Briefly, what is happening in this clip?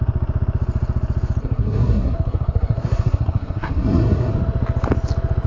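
Motorcycle engine idling steadily with rapid even firing pulses.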